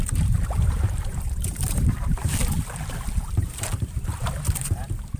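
Wind rumbling on the microphone aboard a small outrigger fishing boat at sea. Short splashy hisses every second or so come from water as a wet gill net is hauled up over the side.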